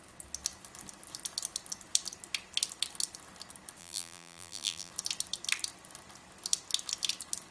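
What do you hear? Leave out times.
Thin stream of water from a kitchen faucet falling into the sink.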